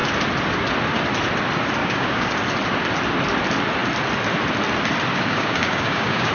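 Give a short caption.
Steady rain on the arched metal roof: an even hiss with a fine patter.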